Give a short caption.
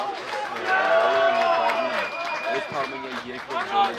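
Several men shouting and cheering together in celebration of a goal, overlapping voices with long drawn-out yells.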